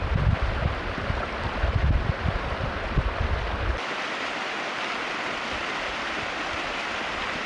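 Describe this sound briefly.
Mountain stream running over rocks, with wind buffeting the microphone.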